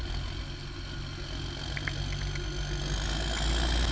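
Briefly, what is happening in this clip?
John Deere 7530 tractor's six-cylinder diesel engine, with an open-pipe exhaust, running steadily as the tractor drives along.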